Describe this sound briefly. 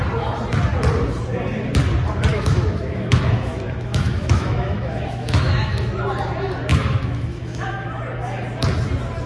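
Basketballs bouncing irregularly on a hardwood gym floor as players dribble and shoot, each bounce a sharp thud ringing in the large gym, over a murmur of voices from the bleachers.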